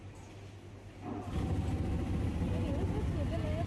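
A quiet low hum for about a second, then a louder low rumble of vehicle and road noise that starts about one and a half seconds in, with a faint voice over it.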